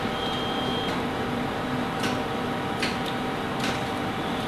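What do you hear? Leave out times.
Steady mechanical hum with several held tones from the CT scanner and room equipment, with a few light clicks and taps as hands work on the thermoplastic mask and a marker pen.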